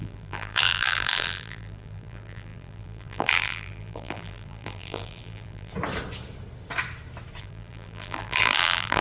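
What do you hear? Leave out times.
High-heeled sandals clacking on a concrete floor and pressing down on a model car, giving sharp knocks and clicks in small clusters.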